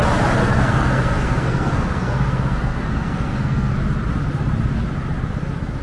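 A vehicle passing close by on a city street, loudest right at the start and fading over the next couple of seconds, over a steady low hum of traffic.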